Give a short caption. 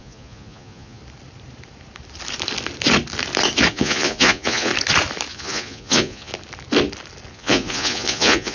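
Hands squeezing, pressing and stretching a large mass of slime mixed with small foam beads.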